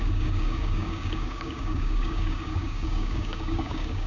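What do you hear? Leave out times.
Kayak being paddled through dense lily pads: paddle strokes and water splashing, with scattered small knocks and a low rumble through the hull.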